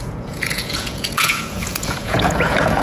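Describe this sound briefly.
Small hard objects being handled: scattered light clicks and scrapes.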